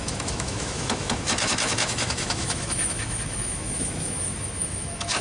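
Low, steady city traffic rumble overlaid with bursts of crackling clicks from a record stylus, one cluster about one and a half seconds in and another near the end.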